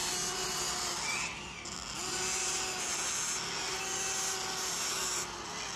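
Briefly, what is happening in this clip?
Parrot chicks begging while being syringe-fed.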